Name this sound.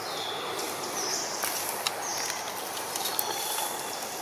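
leaf rustling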